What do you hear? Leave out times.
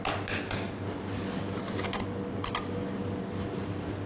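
Light metallic taps and clicks from a small stainless steel shaker as powdered sugar is dusted over a dessert.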